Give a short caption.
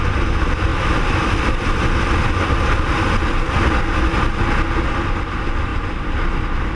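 BMW R1200R boxer-twin motorcycle engine running steadily at road speed, mixed with a steady rush of wind and road noise.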